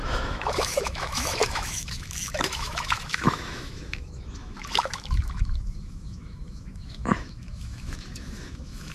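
Splashing and dripping water as a hooked bass is landed, with scattered clicks and rustles of handling, busiest in the first four seconds.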